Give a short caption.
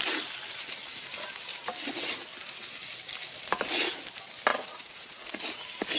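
Wooden spatula scraping cooked fish-and-potato chop filling out of a metal kadai and onto a steel plate: repeated scrapes and knocks at irregular intervals over a steady hiss.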